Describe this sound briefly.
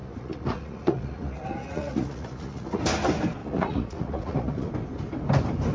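Feeder calves' hooves clattering on the metal floor of a livestock trailer and a metal loading chute as they are unloaded.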